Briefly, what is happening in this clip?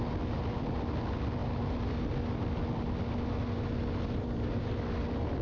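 Wind buffeting the microphone of a motorcycle riding at highway speed, with the engine's steady hum underneath.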